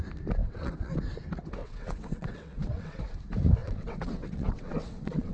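Running footfalls on a dirt forest trail: a quick, uneven patter of thuds, with low rumbling handling noise from a camera bouncing on the runner.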